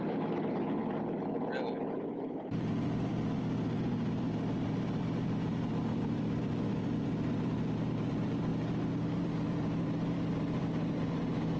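Light float plane's engine and propeller droning steadily, heard from inside the cabin during a low, slow pass. Just under three seconds in the drone changes abruptly in tone and then runs on unchanged.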